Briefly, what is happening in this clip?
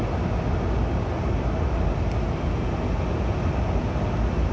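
Steady low rumble and hiss of airliner cabin noise.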